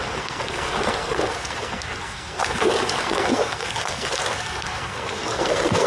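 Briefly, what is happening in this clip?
Water lapping and splashing irregularly, with scattered small clicks and knocks.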